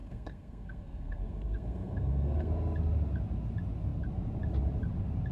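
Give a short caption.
Car cabin.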